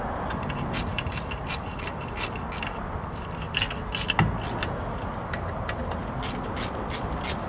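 Ratchet wrench clicking in short, irregular runs against the front spindle hardware, with a louder metallic knock about halfway through.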